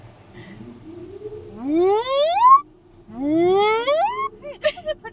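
A woman's voice giving two rising 'whooo' sounds, each about a second long and sweeping up in pitch, over a steady hum from the car wash's drying blowers. Short bits of talk come near the end.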